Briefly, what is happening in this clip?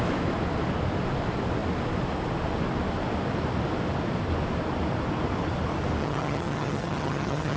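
Steady rushing of a shallow river flowing over rocks.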